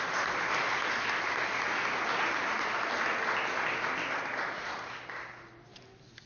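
Audience applauding: a steady patter of many hands clapping that dies away about five seconds in.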